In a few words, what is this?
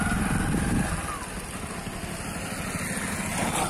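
motorcycle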